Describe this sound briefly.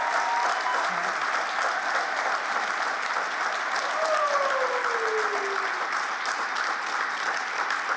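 Large audience giving a standing ovation: dense, sustained clapping that starts suddenly, with scattered whoops and calls rising above it.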